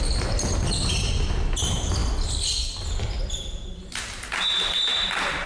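A handball bouncing and players' feet on the wooden floor of a large sports hall during play. The noise swells about two-thirds of the way through.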